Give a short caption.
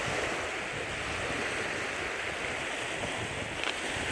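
Small lake waves lapping and washing onto a pebble shore: a steady rushing wash.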